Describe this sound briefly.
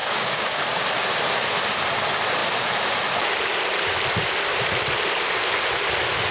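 Mountain stream rushing over stones in a rocky bed, a steady, unbroken water noise.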